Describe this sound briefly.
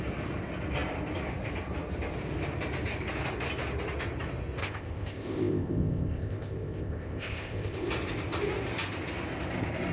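Covered hopper freight cars rolling past close by: a steady rumble of steel wheels on the rails with clicking over the joints.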